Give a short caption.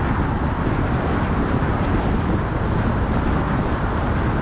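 Car driving on city streets: a steady, low rumble of tyre, road and engine noise.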